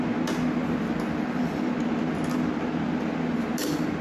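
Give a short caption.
A handful of separate, sharp metal clicks as a wrench works a nut on the engine, over a steady low hum.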